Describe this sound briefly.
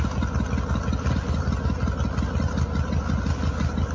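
Motor of a miniature model engine running steadily and driving a small model machine by belt, with a fast, even rattle and a low hum.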